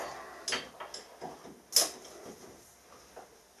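A handful of light metallic clicks and knocks as aluminium jaws are fitted onto a cast-iron bench vise, the sharpest about two seconds in.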